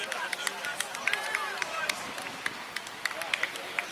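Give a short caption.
Indistinct voices of several people talking and calling out at a distance across an open field, with scattered short, sharp clicks.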